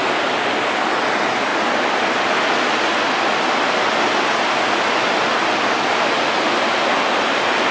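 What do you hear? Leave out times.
Fast river water rushing over rocky rapids, a steady, even sound of whitewater.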